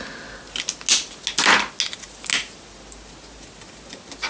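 Stampin' Write marker pens being handled and uncapped: a few sharp plastic clicks and a short scratchy rub in the first couple of seconds, then faint light ticks of a felt tip dabbing on a clear stamp.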